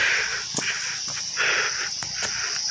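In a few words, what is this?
breathing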